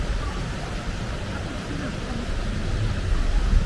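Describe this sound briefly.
Steady outdoor hiss of running water.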